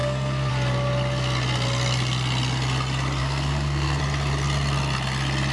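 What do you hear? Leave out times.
John Deere 125 skid steer's four-cylinder gas engine running steadily, its pitch dipping briefly now and then.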